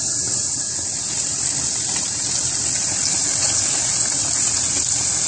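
Gram-flour and lentil batter fritters deep-frying in hot oil in a karahi, the oil sizzling steadily around them.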